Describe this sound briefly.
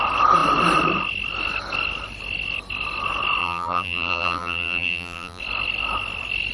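Night ambience: crickets chirping in a steady high trill broken by short gaps, with frogs croaking on and off beneath.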